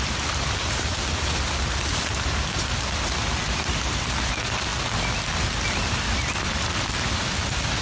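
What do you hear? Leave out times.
Steady rain falling on leaves and the forest floor: a constant hiss with scattered sharp ticks of single drops.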